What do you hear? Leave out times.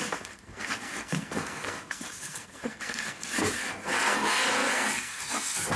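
A block of white foam packing sliding out of a cardboard box, foam rubbing and scraping against the cardboard.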